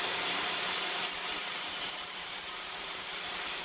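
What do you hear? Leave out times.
Bandsaw cutting through a clear cast-resin cylinder with a cholla cactus skeleton set in it: a steady hiss of the blade in the resin, with faint steady tones from the machine.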